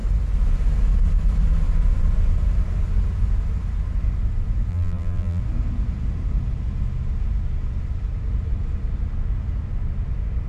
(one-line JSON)
{"title": "Utena, Lithuania, inside big rainwater pipe", "date": "2018-08-09 10:20:00", "description": "during the reconstruction of one of the main streets they have changed all communications under the street and installed big rainwater pipe. could not resist to get into the pipe and record the chtonic sounds. four channels: two omni mics and two contact ones.", "latitude": "55.51", "longitude": "25.60", "altitude": "105", "timezone": "GMT+1"}